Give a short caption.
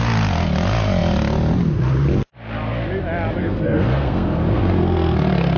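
ATV engine revving on a steep dirt hill climb, its pitch rising and falling with the throttle.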